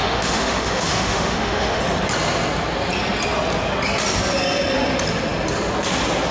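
Badminton rackets striking a shuttlecock in a rally: several sharp hits, irregularly spaced about a second apart, each ringing briefly in the large hall.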